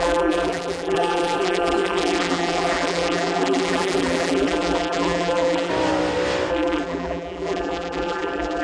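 Dirt late model race car's V8 engine running hard at speed on a qualifying lap. The note drops away briefly twice: about a second in and again near the end.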